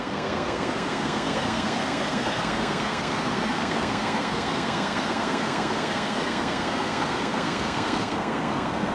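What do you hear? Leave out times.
Small mountain-forest waterfall and creek: water rushing and splashing over rocks, a steady rush with no pauses.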